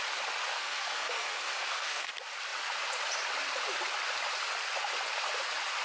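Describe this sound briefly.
Small waterfall trickling and spilling down a rock face into a pool, an even, steady hiss of falling water.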